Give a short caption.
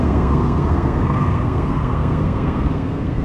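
Wind rushing over the microphone of a camera riding along on a moving bicycle, a steady low rush.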